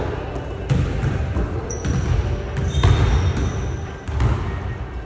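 A basketball bouncing on a hardwood gym floor during one-on-one play, hitting at uneven intervals of about once a second. Sneakers squeak briefly on the floor a couple of times near the middle.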